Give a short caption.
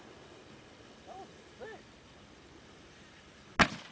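Aerial consumer fireworks going off.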